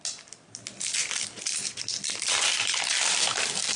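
Shiny plastic wrapper crinkling and crackling as it is peeled off a candy-shaped toy capsule. It starts as scattered crackles about a second in and becomes a dense, loud crinkling in the second half.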